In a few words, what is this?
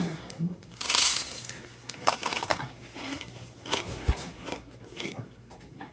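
toast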